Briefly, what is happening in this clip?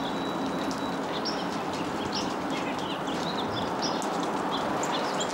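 Backyard songbirds chirping: many short, high chirps throughout.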